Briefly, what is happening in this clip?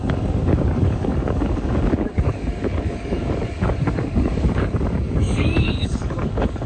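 Wind buffeting the microphone over the steady running of a motorboat's engine.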